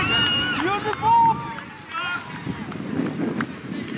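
Several voices shouting and calling out together, with one loud held shout about one and a half seconds in.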